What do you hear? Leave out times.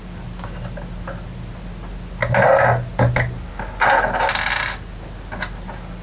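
Small metal and plastic parts of an RC truck chassis clicking and clinking as they are handled and fitted by hand.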